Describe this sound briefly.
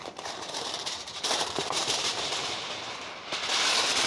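Aluminium foil crinkling and rustling as it is handled and spread out.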